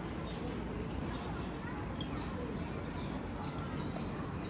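Steady high-pitched insect drone from the surrounding trees, with a run of short falling bird chirps in the second half.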